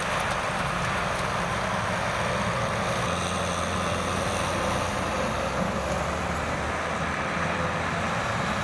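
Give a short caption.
Kubota M6040SU tractor's diesel engine running steadily under load while its rear rotary tiller churns through dry soil.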